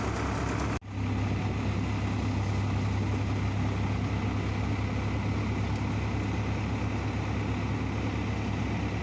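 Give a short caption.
Tractor diesel engine running steadily under load, driving a paddy thresher, with the thresher drum and straw blower whirring over a strong, even low hum.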